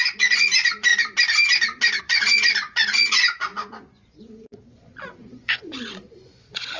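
Grey francolin calling: a loud, rapid run of shrill repeated notes lasting about four seconds, followed by fainter sliding notes near the end. A low, repeating call runs underneath.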